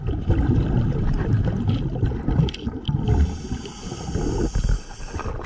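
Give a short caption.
Underwater audio through a GoPro housing as a scuba diver backs blind out of a narrow tunnel.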